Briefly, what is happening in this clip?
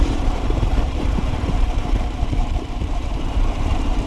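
Honda NC700X's parallel-twin engine running through an MX Moriwaki aftermarket exhaust, heard close to the muffler while riding.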